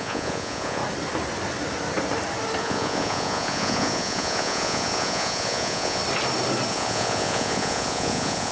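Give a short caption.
Standing Beyer Peacock steam locomotive hissing steam steadily.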